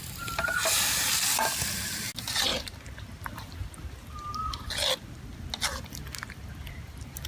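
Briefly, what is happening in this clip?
A ladle stirring and scooping thick curry in a metal pot.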